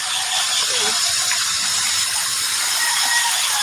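Running water from a creek, a steady faint hiss.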